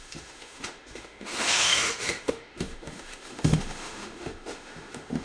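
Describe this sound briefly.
Cardboard shipping case being opened by hand.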